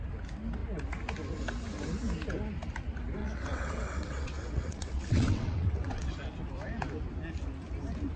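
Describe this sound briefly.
Indistinct chatter of a group of men on an outdoor football pitch over a steady low rumble.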